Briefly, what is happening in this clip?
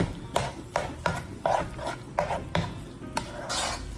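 A utensil knocking and scraping in a cooking pot as ground turkey and seasonings are stirred.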